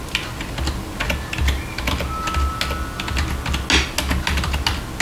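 Typing on a computer keyboard: a quick, irregular run of key clicks, with one louder key strike about four seconds in.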